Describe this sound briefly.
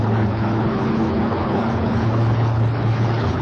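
Boeing 727-200 freighter's three Pratt & Whitney JT8D turbofan engines running loud and steady, with a low hum that wavers in pitch.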